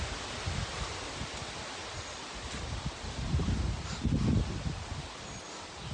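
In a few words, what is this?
wind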